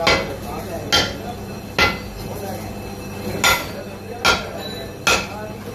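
Sharp metal knocks during assembly of a car's coil-spring shock absorber strut: two sets of three strikes, each spaced a little under a second apart, with a pause between the sets.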